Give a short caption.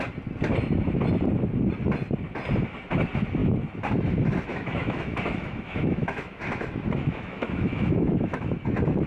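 Passenger train rolling along a station platform, heard from on board: a steady rumble of wheels on the rails with many irregular clacks.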